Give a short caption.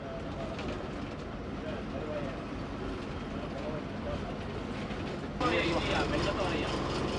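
A bus engine running steadily, heard from inside the cabin, with faint voices.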